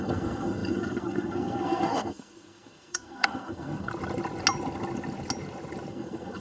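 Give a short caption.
Scuba regulator breathing underwater: a hissing inhale.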